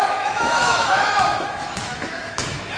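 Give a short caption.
Basketball game in a gymnasium: the ball bouncing on the hardwood floor amid footfalls, with raised voices of players, coaches and spectators calling out, unintelligible and echoing in the hall.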